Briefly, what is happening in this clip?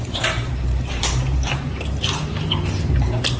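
Someone chewing a crispy deep-fried spring roll: irregular crunches of the fried wrapper, with a low rumble underneath.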